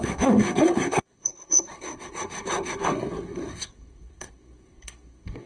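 Fine-toothed hand saw cutting thin wooden strips in an aluminium mitre box: rapid, even back-and-forth strokes that stop suddenly about half a second in. Quieter scraping strokes follow for about two seconds, then a few light clicks and a knock near the end.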